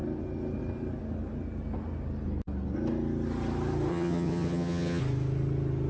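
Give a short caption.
Can-Am Outlander 650 ATV's V-twin engine running steadily through a loud Straightline Performance aftermarket exhaust.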